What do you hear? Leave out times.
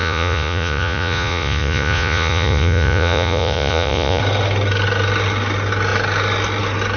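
Drill press running with a small cutter bit milling slots into end-grain wood and epoxy resin for a clock face's hour divisions.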